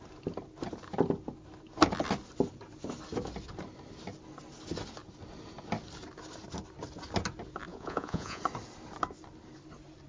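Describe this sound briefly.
Hands working the plastic coolant tank of a Suzuki Carry kei truck loose from its hoses and clips: scattered clicks, knocks and plastic rustles.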